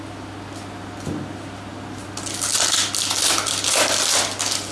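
Foil wrapper of a Topps Bundesliga trading card pack crinkling as it is torn open by hand, a dense crackle lasting about two seconds from around halfway through.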